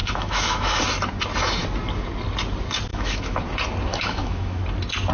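Close-miked chewing of a mouthful of food: irregular wet smacks and sharp mouth clicks.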